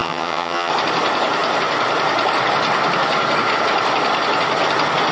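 Tank engine sound: a steady mechanical running noise with a fast, even rattle.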